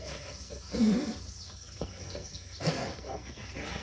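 A trapped wild boar hog gives low, throaty grunts, once about a second in and again near three seconds. Small birds chirp faintly in between.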